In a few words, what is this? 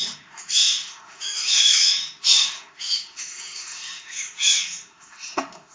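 animal calls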